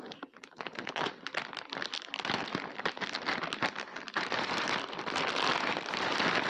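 Packaging crinkling and rustling as it is handled and opened by hand, a spatter of crackles that grows denser and louder toward the end.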